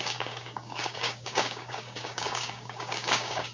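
Rummaging through a mesh pencil case: plastic pens and school supplies clicking and knocking together, with the pouch crinkling, in many quick irregular clicks.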